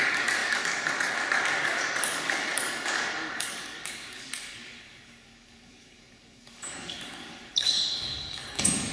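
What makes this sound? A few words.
table tennis ball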